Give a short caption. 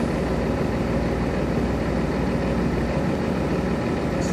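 Semi-truck diesel engine running steadily at idle.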